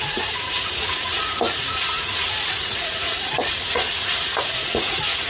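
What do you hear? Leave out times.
Chopped onion sizzling in oil in a stainless steel kadai, sautéing.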